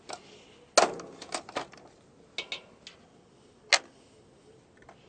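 Sharp plastic clicks and snaps as a clear plastic Inku squid-jig box has its latches unclipped and its lid opened, a quick cluster of clicks about half a second in, then one more sharp click about three and a half seconds in.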